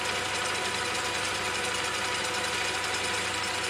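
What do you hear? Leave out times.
Metal lathe running under a turning cut along the outside of a large-diameter tube, a steady machine hum with the cutting tool shaving off a continuous chip.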